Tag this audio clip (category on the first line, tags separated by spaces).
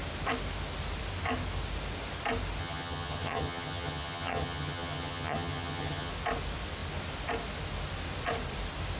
Sound effects > Objects / House appliances
ambience clock clockwork ticking tick-tock tic-tac time timepiece wall-clock